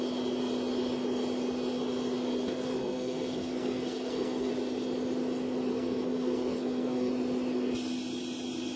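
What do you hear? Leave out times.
Burner of a small crucible melting furnace running: a steady hiss over a constant hum.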